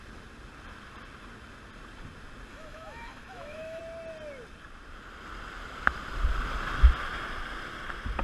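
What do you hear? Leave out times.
Whitewater of a steep creek rushing and splashing around a kayak as it runs down rapids and a slide, with irregular splashes and low buffeting thumps, heard close up from a camera on the boat.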